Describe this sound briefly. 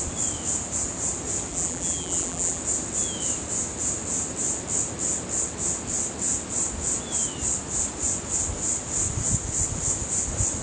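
Insects singing: a loud, high-pitched buzz pulsing in a steady, rapid rhythm throughout.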